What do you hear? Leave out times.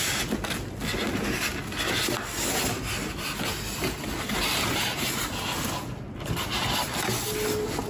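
Unboxing handling sounds: cardboard flaps opened, styrofoam packing blocks rubbed and lifted, and plastic wrapping crinkled as an appliance is unpacked.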